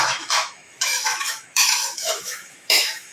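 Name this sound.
spoon and pan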